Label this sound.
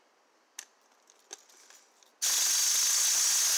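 impact wrench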